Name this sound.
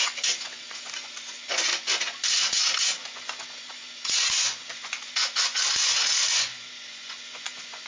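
steel plate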